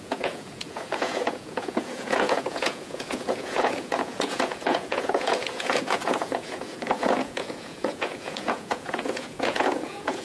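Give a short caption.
Power cable being fed by hand into the cord-storage hole in the base of a Moulinex i-Companion XL kitchen robot: irregular clicks, taps and rubbing of the cable and fingers against the plastic base.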